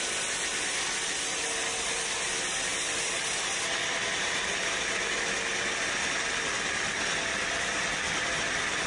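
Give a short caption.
Homemade band sawmill running steadily, its blade ripping lengthwise through a board of dry teak. The sound steps abruptly brighter and duller a few times.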